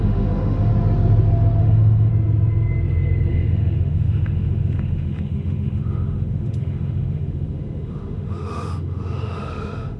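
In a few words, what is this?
freight train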